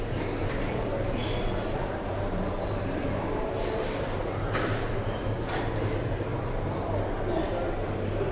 Motorway service station, Downside, Cobham, Surrey, UK - Motorway service stations sound like swimming pools
Pausing at the service station on the M25 home, we were sitting having our coffees when I realised that the service station soundscape really reminded me of a huge swimming pool. The hum of electricity, the fraught children yelling, the huge expanses of glass reflecting all the sounds... ok the coffee-making sounds are less swimming-pool like but the din of many people in a large, reflective space was quite astounding. What a soup of noises. I drank my coffee and tuned in to the soup. Weirdly, you can't see the services at all on the aporee map; I think the satellite imagery predates this build. It feels very strange to overlay this very industrial, car-related racket onto a green field site. But I did double check the post-code and this is where the sound is. Maybe in thousands of years time aporisti will overlay this recording with the sounds of birds and trees once again.